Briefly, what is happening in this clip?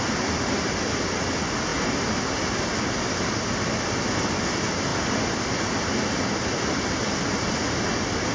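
Steady, unchanging rushing noise at an even level throughout, with no distinct events.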